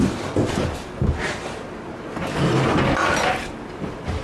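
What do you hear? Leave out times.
Irregular clunks, knocks and rattles of a new Bosch 12-inch glide miter saw being handled and set up on a wooden workbench.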